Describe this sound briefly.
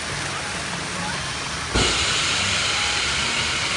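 Steady rushing hiss from the ride in motion over its lit fountains, with faint voices around.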